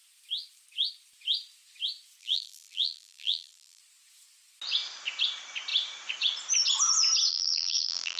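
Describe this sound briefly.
Chestnut-fronted shrike-babbler calling.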